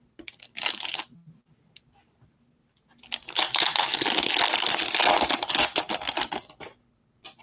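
Wrapper of a Donruss football card pack being torn open by hand: a long crackly tear lasting about three and a half seconds, from about three seconds in. It follows a few light clicks and a short crinkle as the pack is handled.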